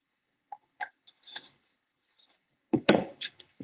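Handling of paint-mixing tools at a metal paint tray: a few light clicks, then a burst of louder knocks and clatter about three seconds in.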